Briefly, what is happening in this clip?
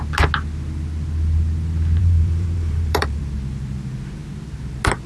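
Keystrokes on a computer keyboard: about ten faint, sharp key clicks in small irregular clusters as a username is typed in.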